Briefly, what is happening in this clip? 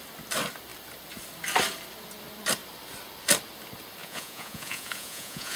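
A shovel chopping into grass and soil at a ditch edge.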